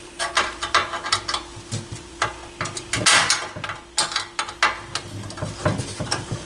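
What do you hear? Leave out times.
Screws being backed out of a Fisher 550T stereo receiver's sheet-metal cover with a hand screwdriver: irregular metal clicks, scrapes and taps, with a faint steady hum underneath.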